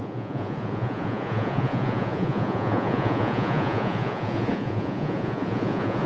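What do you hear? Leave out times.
Sea surf washing onto a beach.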